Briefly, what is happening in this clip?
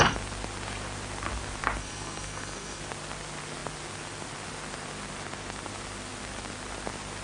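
Steady hiss with a low hum from an old film soundtrack.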